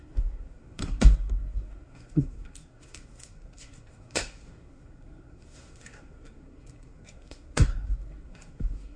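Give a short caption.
Sparse handling noises on a tabletop, with three dull thumps.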